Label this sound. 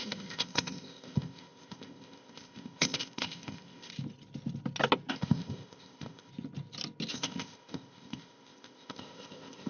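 tile saw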